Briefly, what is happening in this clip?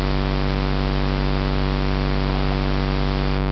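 Steady electrical hum with a buzzy stack of even overtones over a background hiss.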